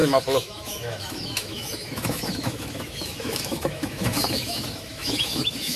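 Many caged birds calling together: short high chirps and whistles over a low, repeated dove-like cooing, with several sudden flutters of wings against the cages. A man's voice is heard briefly at the start.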